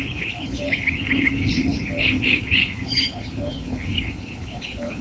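Distant small birds chirping faintly in quick short notes, with a lower short call repeating in the background over a low outdoor rumble.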